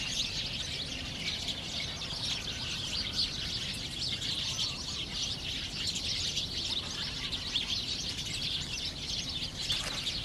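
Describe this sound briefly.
Steady high-pitched outdoor wildlife chorus with birds chirping, and a few sharp knocks of bamboo poles being handled and fitted into a wall.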